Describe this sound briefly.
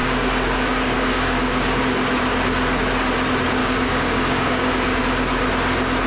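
Roadtec SB-2500 shuttle buggy and asphalt paver running steadily up close, diesel engines and conveyors working, with a constant hum over the engine noise.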